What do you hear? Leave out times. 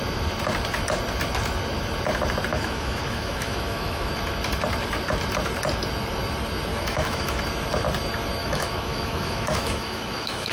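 Computer keyboard typing: scattered keystrokes as DOS commands are entered.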